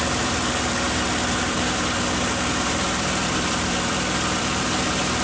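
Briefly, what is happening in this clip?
P-51D Mustang's Packard Merlin V-1650-7 V12 engine running steadily in flight, heard from inside the cockpit over a constant rush of airflow noise.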